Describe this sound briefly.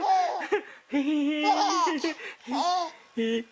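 A baby laughing in repeated bouts of belly laughs with short breaks for breath between them.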